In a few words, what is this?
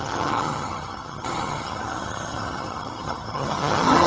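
car engine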